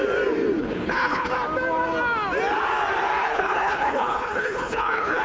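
A rugby team's pre-match war dance: many men's voices shouting a chant together over a stadium crowd.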